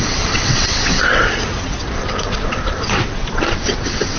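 A person chewing and biting a crunchy snack, faint, with scattered small crunches and clicks and one sharper crunch a little past halfway.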